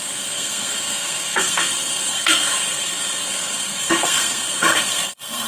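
Maida namkeen pieces deep-frying in hot oil in a steel kadhai: a steady sizzle, broken by a few sharp knocks of a spoon against the pan as the pieces are turned. The sound cuts out for a moment near the end.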